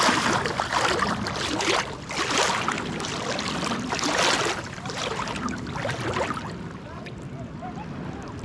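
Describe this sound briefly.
Shallow seawater lapping and sloshing around a camera held right at the surface.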